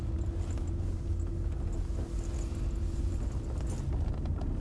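Steady low rumble of a running vehicle, with a faint steady hum above it.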